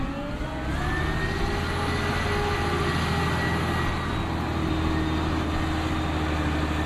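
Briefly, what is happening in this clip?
Fendt 1167 Vario MT track tractor's MAN D4276 988-cubic-inch diesel engine working under heavy load as it pulls a nine-shank V-ripper subsoiling 16 inches deep: a steady, heavy engine drone.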